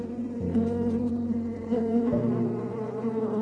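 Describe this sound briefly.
A flying insect buzzing steadily.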